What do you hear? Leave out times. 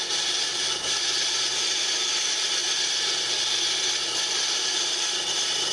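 Small metal lathe running, its high-speed steel tool in a diamond tool holder cutting the edge off a spinning cylinder cover: a steady scraping hiss over the motor's hum.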